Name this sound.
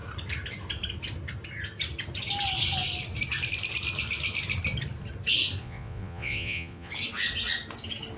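java sparrow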